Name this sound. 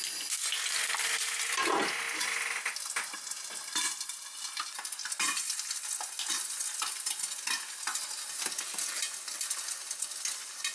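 frying egg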